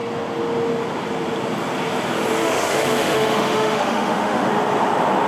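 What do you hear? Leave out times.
City traffic noise.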